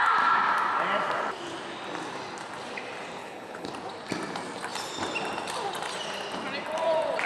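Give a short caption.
Table tennis ball being struck by rubber bats and bouncing on the table in rallies, a run of short sharp clicks, over a hall's background of voices.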